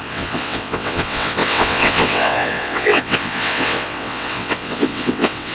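Foil freeze-dried meal pouch crinkling and rustling as it is handled and folded over, with several sharp clicks and taps, then set down on a camping table.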